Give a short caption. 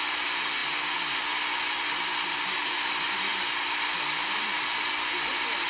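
Steady whirring hiss with a constant hum, like a fan or electrical noise.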